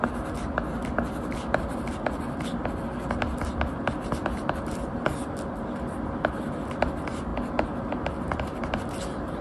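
Plastic tip of an Apple-Pencil-style stylus tapping and sliding on an iPad's glass screen during handwritten note-taking: a run of light, irregular clicks over a faint steady hiss.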